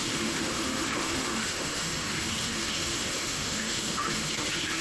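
Kitchen tap running steadily into a stainless steel sink while a siphon tube is held under the stream to fill it with water. The flow comes on suddenly right at the start.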